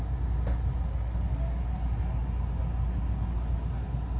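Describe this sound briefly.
Inside a JR West 207 series motor car at rest: a steady low hum with several sharp clunks.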